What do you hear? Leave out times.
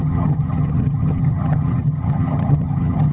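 Loud, steady wind rumble buffeting a GoPro's microphone on a racing bicycle moving at speed, mixed with hiss from the tyres on the road.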